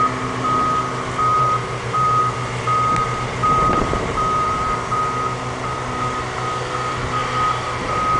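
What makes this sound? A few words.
backup alarm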